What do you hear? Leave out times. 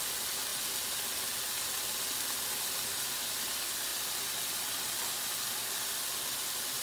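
Steady sizzling hiss from an electric grill cooking food, unchanging throughout.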